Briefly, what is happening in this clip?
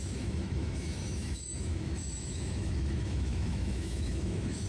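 Freight train tank cars and covered hopper cars rolling past close by, a loud, steady rumble and rattle of steel wheels on rail.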